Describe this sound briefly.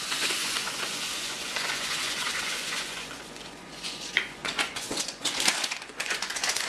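Irregular spells of crinkling and crackling as dry citric acid is measured out into a small cup.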